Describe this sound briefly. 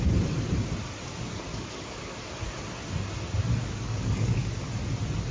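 Heavy rain pouring in a thunderstorm with strong wind.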